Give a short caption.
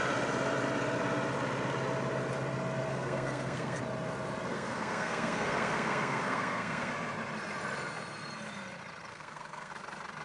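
Farm tractor engine running steadily as it pulls a round baler.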